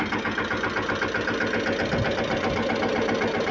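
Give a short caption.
Mahindra Yuvraj 215 mini tractor's single-cylinder diesel engine running steadily at idle with a fast, even knock of firing strokes.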